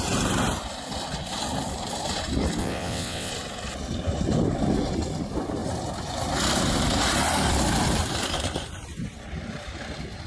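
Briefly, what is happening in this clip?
Small engines of a minibike and a go-kart running and revving as they ride over rough ground.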